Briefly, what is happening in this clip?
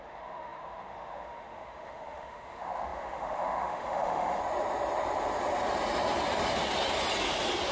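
Northern Class 158 diesel multiple unit approaching and running past along the platform.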